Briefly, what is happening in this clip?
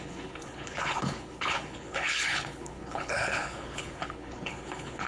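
Spoon stirring thick, mayonnaise-dressed potato salad in a plastic mixing bowl.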